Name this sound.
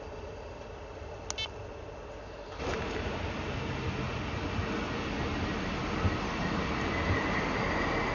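GPS beeps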